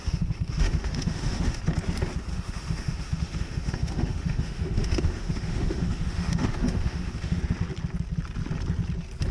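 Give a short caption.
Mountain bike riding fast down a dirt forest trail: a constant wind rumble on the microphone, with the tyres rolling over leaves and dirt and the bike rattling and knocking over bumps.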